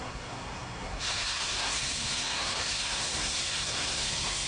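Oxy-fuel cutting torch on the steel edge of a front-end loader bucket, hissing steadily. About a second in, a much louder, sharper hiss sets in as the cutting oxygen jet comes on and the torch begins cutting through the steel.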